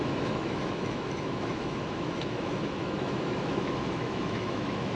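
Steady rumble of road and engine noise inside a moving motorhome, with a faint steady hum throughout.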